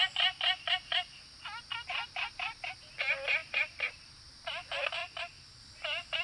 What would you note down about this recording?
Frogs chirping, Insects called, Small ecological pool